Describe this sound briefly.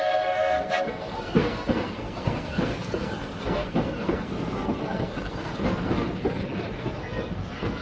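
Walt Disney World Railroad steam train running, with a steady rumble and wheels clacking over the rail joints.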